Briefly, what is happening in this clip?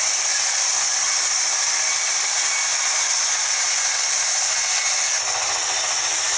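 Large sawmill band saw running steadily with a motor hum and a high hiss as its blade saws through a thick wooden slab.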